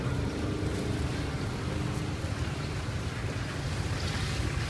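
Wind buffeting the microphone in an uneven low rumble over a steady hiss of street background noise, with a faint engine hum fading out in the first couple of seconds.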